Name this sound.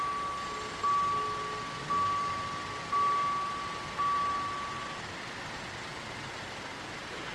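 crossing bell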